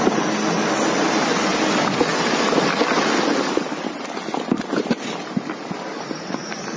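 A load of sand and earth sliding out of a tipped dump truck bed in a loud, steady rushing pour, easing off about three seconds in to a scattered clatter of stones and lumps. The truck's engine runs underneath.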